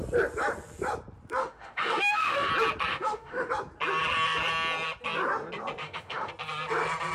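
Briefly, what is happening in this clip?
White domestic geese honking loudly and repeatedly, several calls overlapping with hardly a break.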